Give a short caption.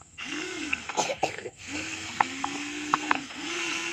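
Electric gear motors of a HUINA remote-control toy excavator whining as its boom and bucket move: a few short whines that ramp up and down, with some sharp clicks.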